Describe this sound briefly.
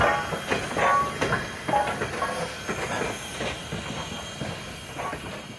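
Steam locomotive CN 89, a 2-6-0 Mogul, moving slowly during a run-around move.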